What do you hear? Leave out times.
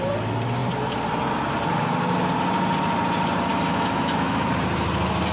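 Tractor's diesel engine pulling a reversible plough through the soil, a steady hum heard from inside the cab, growing gradually louder as it takes up the load.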